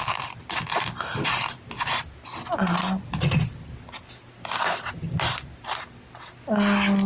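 Small wooden letter tiles clicking and scraping against each other and a wooden board as hands stir them, a string of irregular light clicks.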